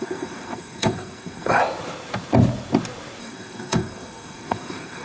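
Ford Super Duty clutch pedal being pushed and released by hand, with its newly connected master-cylinder pushrod: four sharp clicks, two close together in the middle, and a brief soft rustle between them.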